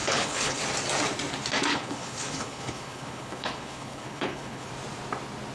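Paper and cardboard rustling as crumpled newspaper packing and a folded note are handled in a cardboard box: a burst of rustling for about two seconds, then three single sharp paper crackles.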